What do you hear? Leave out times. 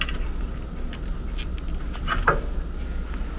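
Light clicks and rustles of wires and connectors being handled in an air handler's control panel, a few scattered ticks over a steady low hum.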